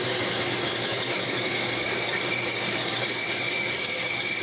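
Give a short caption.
Band saw running with its blade cutting a thick maple blank, a steady whine over the motor noise.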